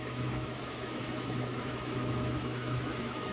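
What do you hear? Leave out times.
Motorboat engine running steadily under load while towing a tube, a steady low hum over the rush of churning water in the wake.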